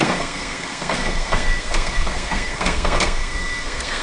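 A rag rubbing over the surface of a hot cast iron skillet, spreading a light coat of seasoning oil, with a few light irregular knocks of the pan against the stove grate as it is handled.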